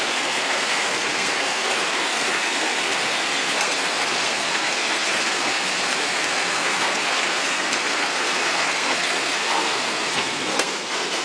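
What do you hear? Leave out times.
A heavy hailstorm: hail and rain falling hard on streets, parked cars and a balcony, a loud, dense, steady rush.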